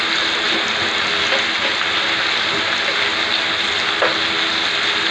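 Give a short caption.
Onions, tomatoes and green chillies sizzling steadily as they fry in a pan, with a few sharp crackles along the way.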